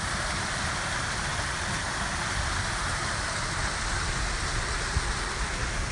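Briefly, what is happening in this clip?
Small waterfall cascading down a stone wall into the river: a steady splash of falling water.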